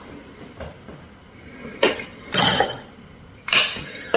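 A handful of short, sharp clicks and taps from a metal spoon on a stainless steel chutney pot and a crisp poppadom as chutney is spooned on, starting about two seconds in, the loudest about half a second later.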